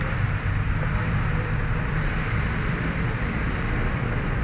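Steady background noise: a low rumble with an even hiss over it, with no distinct clicks or knocks.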